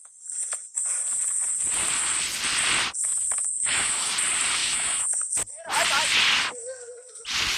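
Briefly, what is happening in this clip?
Rough outdoor noise on the phone microphone, heard in short stretches that start and stop abruptly, over a steady high-pitched hum.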